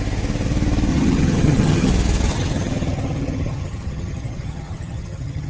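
Motorcycle engine running close by with a steady pulsing beat, growing louder to a peak about one and a half seconds in, then dropping back to a lower, steady level.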